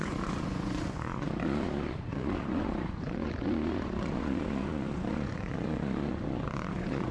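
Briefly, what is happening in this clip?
Dirt bike engine running under throttle while riding a rough, rutted dirt trail, heard from on the bike itself.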